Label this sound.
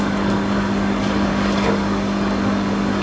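appliance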